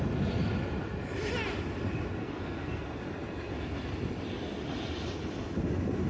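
BNSF freight train of covered hopper cars rolling across a railroad bridge: a steady low rumble, with a brief high squeal about one and a half seconds in.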